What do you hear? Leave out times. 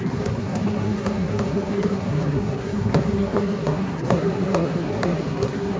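Stylus tapping and clicking against the glass of an interactive display while writing.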